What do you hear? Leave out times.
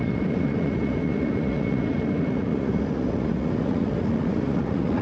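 Jet airliner cabin noise while climbing after takeoff: a steady, even roar of the engines and airflow heard from inside the cabin, with a thin steady whine above it.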